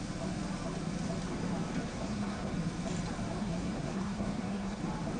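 Steady low mechanical rumble with faint background voices.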